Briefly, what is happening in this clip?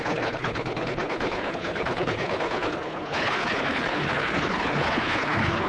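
Fighter plane engines running through dives and turns, their pitch sweeping up and down.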